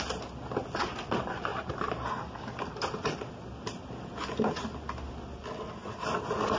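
Hands unpacking fan-kit cables and connectors: plastic bags rustling and small plastic connectors clicking and tapping irregularly.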